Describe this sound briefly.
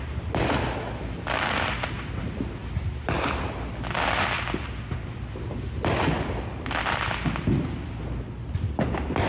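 Neighbourhood fireworks bursting.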